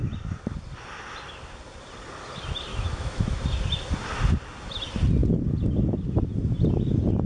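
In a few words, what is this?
wind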